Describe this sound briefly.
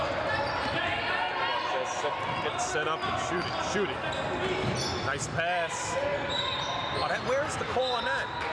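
Basketball game in progress: the ball bouncing on the court against a constant layer of overlapping voices from players and spectators.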